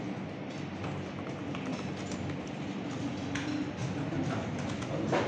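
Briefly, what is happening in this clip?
Indistinct murmur of many voices in a busy computer room, with scattered clicks and taps of keyboards and mice.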